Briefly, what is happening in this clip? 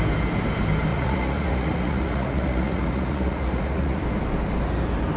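Keio Series 5000 electric train running, heard inside the motor car.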